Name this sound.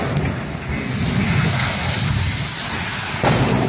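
vehicle fire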